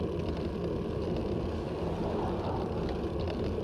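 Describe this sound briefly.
Steady wind rush on an action camera's microphone mounted on a moving road bike, with low road rumble, while riding uphill at about 20 km/h.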